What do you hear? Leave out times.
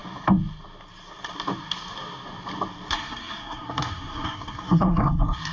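Ice hockey play heard up close at the goal: skate blades scraping and hissing on the ice with scattered stick and puck clacks.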